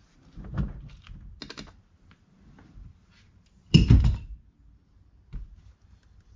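Knocks, thumps and light clicks from someone handling the steering wheel and moving around in a car's driver's seat, with one heavy thump about four seconds in.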